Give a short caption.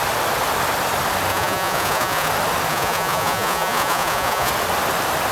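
Artificial waterfall: a broad sheet of water pouring down a sloped wall and splashing into the pool below, a steady, even rush of water.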